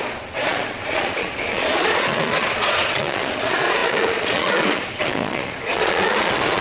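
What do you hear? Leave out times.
Radio-controlled monster trucks driving and jumping ramps on a concrete floor. Their motors and gears run with pitch rising and falling as the trucks speed up and slow, and there are several thuds as trucks land or strike ramps.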